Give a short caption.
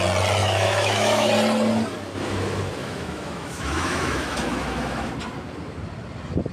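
Diesel tractor engines running as a line of tractors drives up the road toward and past the listener.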